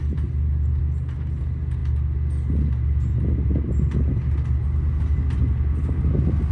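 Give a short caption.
Diesel engine of a Komatsu motor grader running steadily under load, a low drone throughout, as its blade pushes rocky soil. Scattered clicks and crackle of stones ride over the engine.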